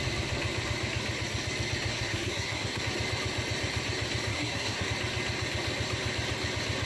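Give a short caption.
A small engine running steadily with a fast, even beat.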